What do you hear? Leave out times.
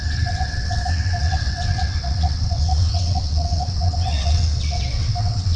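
Birds calling in the open.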